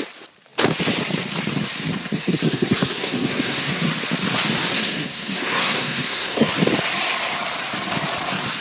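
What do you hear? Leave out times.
Snowboard sliding over snow with wind rushing on the microphone, broken by many small knocks and thuds.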